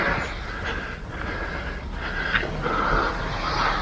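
Soft, irregular footsteps on a sandy path, with faint breathing close to the microphone.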